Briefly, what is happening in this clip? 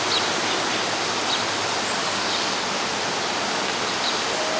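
Outdoor summer ambience: a steady background hiss with scattered faint bird chirps and a faint, even high ticking like an insect.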